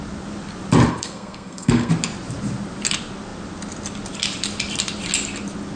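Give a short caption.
Precision screwdriver turning T4 Torx screws out of a phone's metal frame: three runs of fast, small metallic clicking and scratching, with a few sharp knocks in between.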